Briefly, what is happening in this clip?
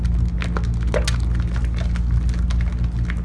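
Wet hands lathering a Tone cocoa butter bar soap: a steady run of squelching and fine crackling clicks from the foam.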